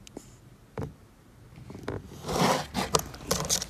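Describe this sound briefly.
A kitten gives one short meow that falls in pitch, and later a shorter, fainter one.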